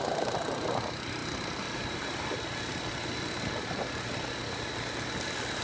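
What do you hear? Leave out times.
ATV (four-wheeler) engine running steadily while riding along the beach, with a low hum and a faint whine that drifts a little in pitch.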